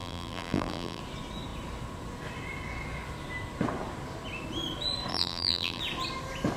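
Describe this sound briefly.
Small songbirds chirping in three quick bursts of high, falling notes.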